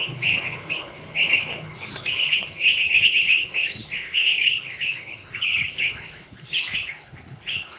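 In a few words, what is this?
bird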